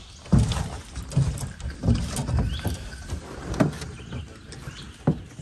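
Water lapping and slapping against the hull of a small fishing boat, with a handful of irregular knocks.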